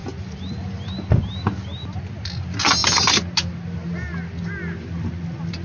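Someone moving about inside a truck's rooftop tent: a sharp click about a second in, then a brief, loud metallic jingling rattle about two and a half seconds in. Short chirps sound in two small groups, and a low hum runs steadily underneath.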